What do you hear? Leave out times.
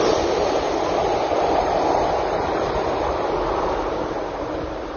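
Red electric locomotive passing close by with no train behind it, its wheels running on the rails.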